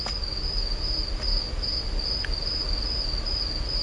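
A cricket chirping steadily, a high trill pulsing about twice a second, over a low background rumble. A faint click comes about a third of a second in.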